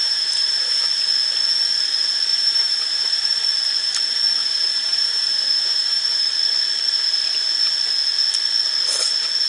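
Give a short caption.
Steady, unbroken high-pitched drone of insects in the forest. A few short clicks and taps of chopsticks and a bowl come through it as the food is eaten.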